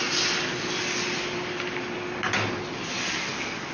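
Beaten egg sizzling in a hot frying pan, a dense hiss that slowly thins. A sharp knock about two and a half seconds in.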